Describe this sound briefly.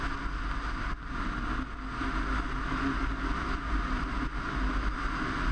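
Snowmobile engine running steadily as the sled travels along a snowy trail, its pitch wavering slightly with the throttle, with wind rushing over the microphone.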